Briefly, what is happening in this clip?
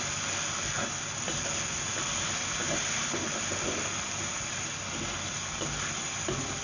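Chicken pieces frying in a wok of chilli and tomato paste, sizzling steadily while a spatula stirs them.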